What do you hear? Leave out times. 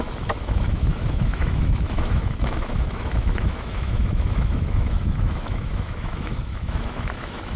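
Mountain bike riding fast down rocky, gravelly singletrack: tyres crunching and rattling over stones, the bike clattering, and wind buffeting the camera's microphone with a heavy rumble.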